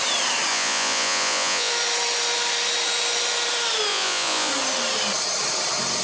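Electric plunge router and shop vacuum running together, a steady noise with a high motor whine. The whine drops in pitch twice as the router winds down.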